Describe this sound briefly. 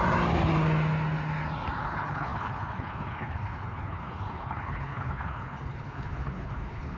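Road traffic passing by.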